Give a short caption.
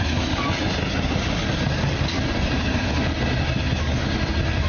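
Coal train hopper cars rolling past at speed, a steady, unbroken sound of steel wheels running on the rails.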